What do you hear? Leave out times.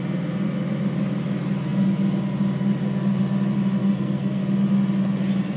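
Heavy diesel road-paving machinery, an asphalt paver being fed by a tipper lorry, running with a steady low drone.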